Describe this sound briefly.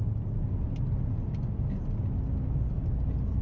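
Steady engine drone and tyre-and-road rumble heard from inside a moving motor vehicle cruising along a road.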